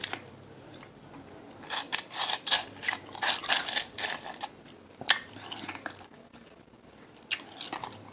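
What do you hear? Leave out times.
Crushed ice being crunched and chewed close to the microphone, in spells of rapid crackling crunches with quieter pauses between.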